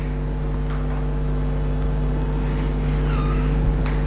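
Steady low electrical hum with even background noise, no other event standing out.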